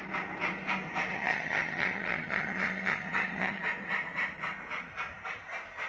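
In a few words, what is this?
model locomotive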